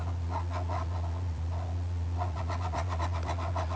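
Stylus scribbling back and forth on a drawing tablet, quick repeated strokes at about six a second, as a histogram bar is shaded in. The strokes come in two bursts, with a steady low hum underneath.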